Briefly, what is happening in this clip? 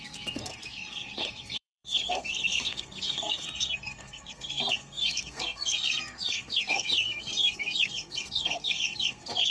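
Young chickens in a coop: many chicks peep rapidly and continuously, high-pitched.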